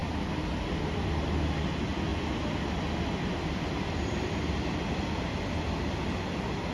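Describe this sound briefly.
A train running on the rails: steady, loud running noise of wheels and track, with a few brief high-pitched wheel squeals.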